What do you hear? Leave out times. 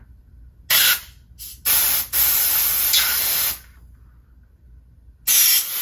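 Compressed air from an air compressor's blow nozzle, blowing dust out of a laptop's hinge gap in four hissing blasts.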